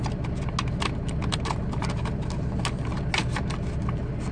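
Scattered light clicks and taps of a paper tachograph disc being seated in the open drawer of an analogue tachograph, with a sharper click a little past three seconds in. Under it runs the steady low hum of the truck's idling engine.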